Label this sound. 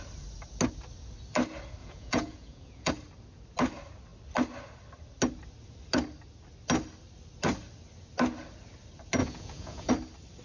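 hammer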